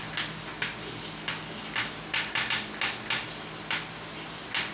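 Chalk writing on a chalkboard: a string of short, irregular taps and scratches as each letter is drawn.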